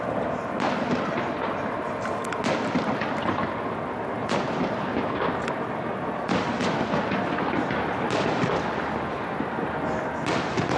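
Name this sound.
fireworks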